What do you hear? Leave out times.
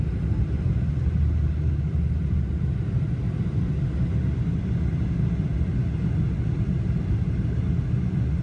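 Steady low rumble of a Boeing 747-400's four turbofan engines and the rushing air, heard inside the passenger cabin during the climb after take-off.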